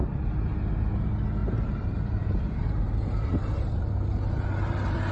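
Road and engine noise of a car at highway speed heard from inside the cabin: a loud, steady rumble with a low hum.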